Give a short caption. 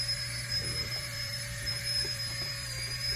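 FLEXTAIL Tiny Pump, a small rechargeable electric air pump, running at full speed: a steady high-pitched motor whine over a rush of blown air.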